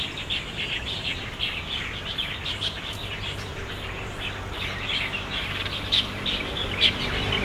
Beigan Township, Taiwan - Birds singing
Birds singing, Traffic Sound
Zoom H6 XY
福建省 (Fujian), Mainland - Taiwan Border, 13 October